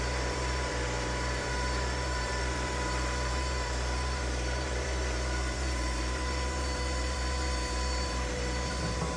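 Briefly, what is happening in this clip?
John Deere 1025R compact tractor's three-cylinder diesel engine running at a steady speed as the tractor drives along.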